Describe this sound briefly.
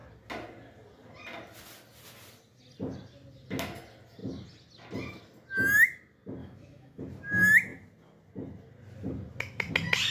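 Alexandrine parakeets calling while being hand-fed from a syringe.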